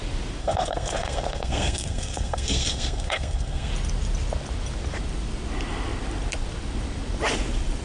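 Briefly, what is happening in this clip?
A dog moving along a woodland trail covered in dry leaves and pine needles.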